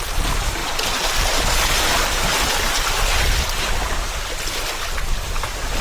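Small waves washing and splashing against a rocky shoreline, with a swell of splashing about two seconds in, under heavy wind rumble on the microphone.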